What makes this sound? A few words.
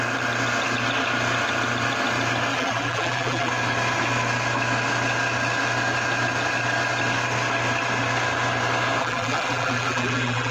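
meat grinder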